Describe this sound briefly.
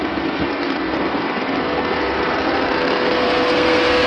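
Electric seed cleaning machine running under power.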